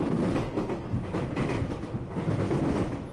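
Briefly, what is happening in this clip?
Running sound inside a JR West 227 series electric train car: a steady low rumble with the wheels clicking over rail joints.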